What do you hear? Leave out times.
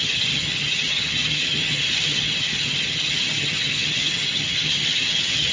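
Steady hiss of a paint spray gun coating underground pipes, with a low machine hum underneath and a few faint clicks.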